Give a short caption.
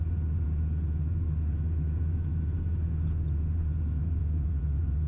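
Steady low drone of a Case tractor's engine heard from inside its cab, blended with a Claas forage harvester running close ahead. The running is even, with no revving or sudden noises.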